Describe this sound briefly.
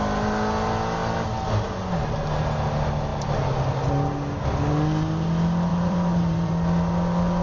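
Caterham Seven race car's four-cylinder engine heard from the cockpit: held at steady revs on the grid.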